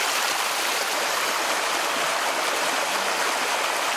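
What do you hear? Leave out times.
Shallow stream rushing and splashing over rocks in a steady wash of water.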